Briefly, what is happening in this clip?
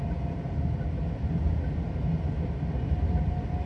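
Train running.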